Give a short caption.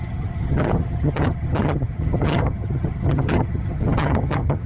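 Sea ice cracking as a ship pushes through it: irregular sharp cracks and knocks of floes breaking and striking the hull, over a steady low rumble with wind on the microphone.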